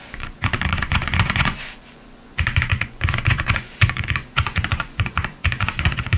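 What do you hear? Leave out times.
Typing sound test on a Wooting 60HE Hall-effect keyboard modded with a Tofu60 case, a polycarbonate switch plate, lubed switches and a tape mod.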